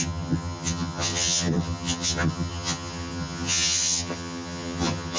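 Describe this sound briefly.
Hand socket ratchet clicking in short runs of strokes, with pauses between, as the 12 mm mounting nuts of a new EGR valve are run down.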